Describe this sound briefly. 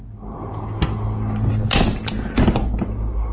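Light clicks and knocks of small metal tools and rifle trigger parts being handled on a workbench, half a dozen scattered sharp taps.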